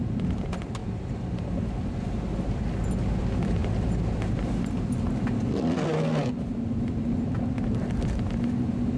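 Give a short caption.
A Honda car driving on a snowy road, heard from inside the cabin: steady engine and road noise with a low hum.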